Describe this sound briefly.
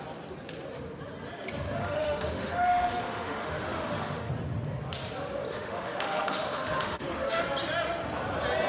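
A live basketball game in a large gym: a basketball bouncing on the hardwood court under a steady hubbub of crowd voices.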